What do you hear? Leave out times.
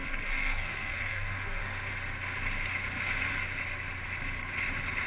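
A motorcycle in motion heard from a camera mounted on the bike: steady rushing wind noise over the microphone with the engine running underneath as a low hum.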